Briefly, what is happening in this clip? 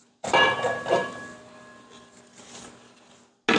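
Clear plastic lid being fitted onto a Bosch stand mixer bowl.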